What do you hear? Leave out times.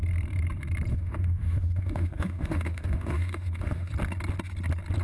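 Steady low rumble of wind and vibration through a seat-mounted GoPro HD2 on a bike riding a rough trail, with constant small knocks and rattles from the bumps.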